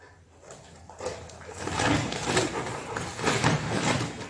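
Golden retriever scrambling over a plastic rice sack on a tiled floor: crinkling of the sack and scuffing of paws, starting about a second in.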